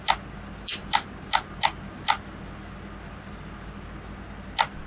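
Computer mouse button clicks: a quick run of about six sharp clicks in the first couple of seconds, a pause, then two more clicks near the end.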